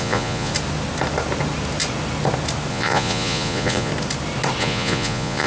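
A scattered series of light, sharp clicks and taps: small screws and hands handling the laptop's base panel. The loudest clicks come about three seconds in and again near the end.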